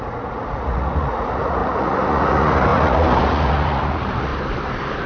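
A car passing close by on the road, its engine and tyre noise swelling to a peak about two and a half seconds in and then fading away.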